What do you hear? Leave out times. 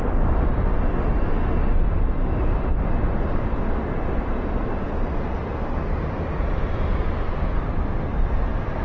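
Airbus A350-900 airliner landing, its Rolls-Royce Trent XWB jet engines making a loud, steady rumble as it crosses the threshold, touches down and rolls out.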